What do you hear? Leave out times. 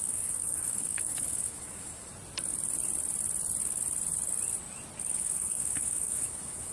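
Crickets chirping in the grass.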